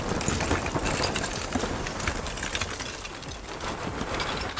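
Royal Oak lump charcoal pouring from its bag into the charcoal basket of a steel drum smoker: a continuous clatter of tumbling pieces.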